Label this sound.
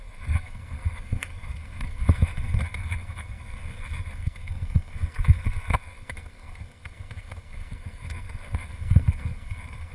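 bike riding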